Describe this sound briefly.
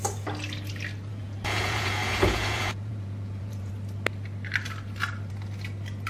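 Baking preparation: melted butter scraped from a pan with a spatula.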